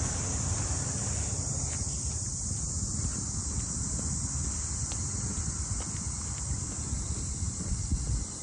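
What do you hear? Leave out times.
Steady, high-pitched chorus of cicadas shrilling.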